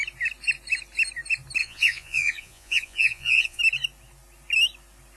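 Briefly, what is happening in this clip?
Osprey calling.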